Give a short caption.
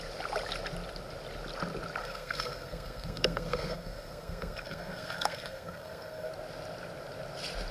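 River water rushing and rippling around a kayak, with occasional splashes and knocks.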